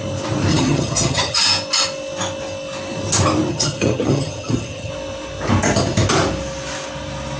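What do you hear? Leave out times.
Scattered knocks, clicks and clatter of kitchen things being handled as a stick blender is fetched and set up.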